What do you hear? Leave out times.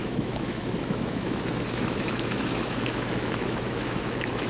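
Muddy flash-flood water rushing and churning down a dry desert wash, a steady wash of noise with a few faint ticks scattered through it.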